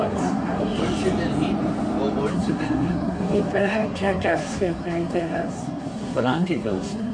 Eggenberger Alle, Graz, Austria - Tram Journey to FH Joanneum, Graz - Bim Journey to FH Joanneum, Graz
Journey through Eggenberg with the so called "Bim", the famous tram line of the City of Graz, Austria. Stopping at the station "FH Joanneum, University of Applied Sciences".